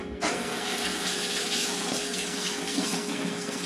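Kitchen faucet turned on about half a second in, then a steady stream of tap water running into the sink over raw pork held under it to rinse it.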